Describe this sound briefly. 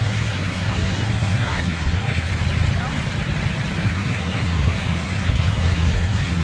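A boat's engine running steadily under way, a constant low drone with a hiss of water and air over it.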